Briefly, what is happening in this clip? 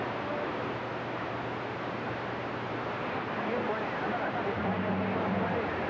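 CB radio receiving crowded skip conditions: a loud wash of static and band noise with weak, garbled voices of several stations talking over one another.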